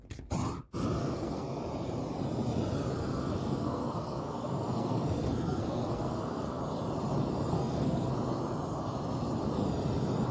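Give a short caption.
Propane roofing torch burning with a loud, steady roar as it heats the underside of a torch-on cap sheet roll.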